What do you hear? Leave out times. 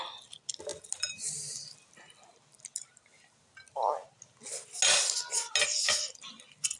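A person eating rice and crab by hand: chewing and lip sounds with scattered light clicks and taps of fingers and crab shell on a plate, and a few louder mouth noises.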